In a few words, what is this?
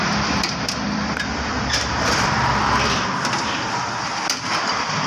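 car engine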